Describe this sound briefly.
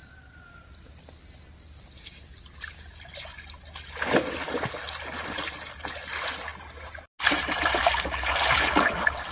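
Muddy water splashing and sloshing as a brick-loaded wheelbarrow is pushed through a shallow pond.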